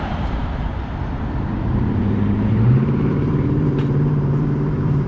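A road vehicle's engine running close by, its pitch rising about one and a half to two and a half seconds in and then holding steady, over a background of traffic noise.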